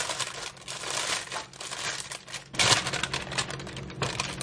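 Plastic sleeve of Ritz crackers being peeled open and handled: a continuous crinkling with a louder crackle about three seconds in.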